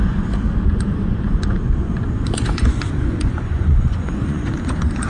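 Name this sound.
wind noise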